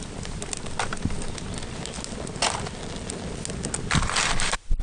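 Small campfire of twigs and paper crackling, with irregular snaps and rustles as sticks are laid on by hand. Near the end a sudden, very loud low rumble cuts in.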